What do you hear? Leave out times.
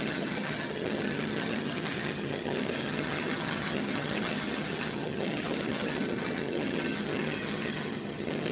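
Freight train of tank cars and gondolas rolling past at close range, its wheels clicking steadily over rail joints.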